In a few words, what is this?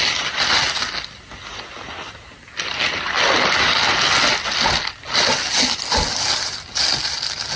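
plastic bag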